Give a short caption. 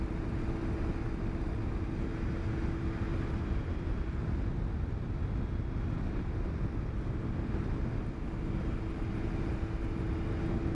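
Motorcycle under way at a fairly even speed: a steady engine hum under heavy wind rush.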